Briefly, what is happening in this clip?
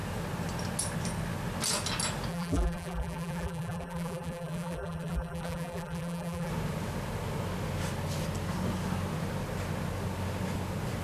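A steady low mechanical hum.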